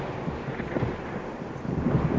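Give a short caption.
Thunder.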